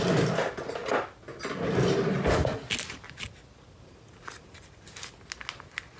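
A foil pouch of moist tea-leaf shisha crinkling as it is shaken and squeezed out over a plate, with a sharp click about two and a half seconds in. Then a spoon scraping inside the pouch in small, scattered clicks.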